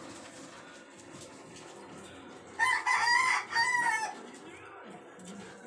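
A loud, pitched animal call in three rising-and-falling syllables, lasting about a second and a half, starting about two and a half seconds in, over a low steady background.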